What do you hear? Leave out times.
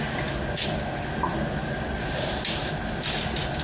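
Wooden spoon scraping and knocking against a nonstick skillet as stuffing is scooped out.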